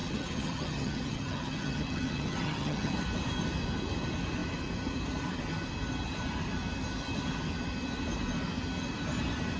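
Covered hopper cars of a Union Pacific grain train rolling past: a steady low rumble of wheels on rail, with faint steady high tones above it.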